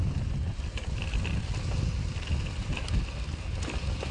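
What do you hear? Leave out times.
Wind buffeting the microphone of a camera on a moving bicycle's handlebars, a dense low rumble, with scattered sharp knocks and rattles from the bike jolting along the path.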